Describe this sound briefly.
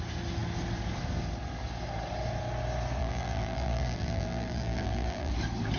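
Mini excavator's diesel engine running steadily under load as the machine works its arm and bucket, with a higher whine over it that comes and goes.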